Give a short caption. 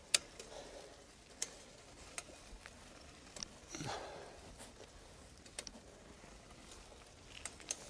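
A cyclist breathing hard while pedalling up a steep road climb, with sharp irregular clicks and rattles from the bicycle.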